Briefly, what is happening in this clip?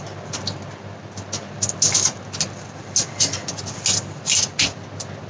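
Paper and card being handled: irregular crisp rustles, clicks and light taps as small paper envelopes backed with double-sided tape are peeled and pressed onto a card cover, over a faint steady low hum.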